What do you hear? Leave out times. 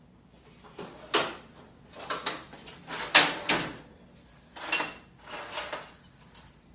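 Someone rummaging for a razor blade: a handful of scrapes, knocks and rattles of handled objects.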